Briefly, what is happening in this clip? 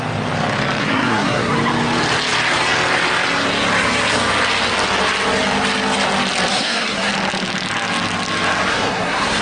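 Several racing pickup trucks' engines running hard around an oval track, their pitches rising and falling as they accelerate and lift for the turns.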